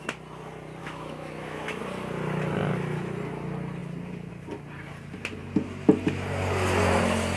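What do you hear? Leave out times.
Hands rubbing and pressing a freshly glued patch onto a motorcycle fuel tank: light scrapes and rubs with scattered small taps and clicks. Later, two swells of engine noise rise and fade, vehicles passing.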